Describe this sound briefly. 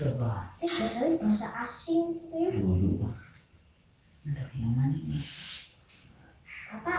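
Playing cards slapped down onto a floor mat.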